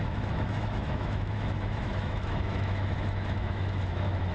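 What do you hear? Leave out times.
Ministox race car's engine heard close up from a camera mounted on the car, running hard at steady revs through the laps.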